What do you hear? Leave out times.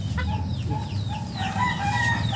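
Chickens in a backyard coop.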